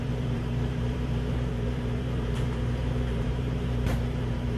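Steady low mechanical hum made of several steady low tones over a faint hiss. One sharp click comes about four seconds in, and a fainter one about halfway through.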